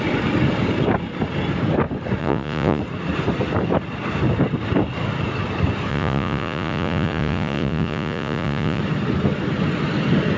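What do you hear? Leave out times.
Motorcycle riding through city traffic, its engine and road noise heard from the rider's seat, with wind buffeting the microphone.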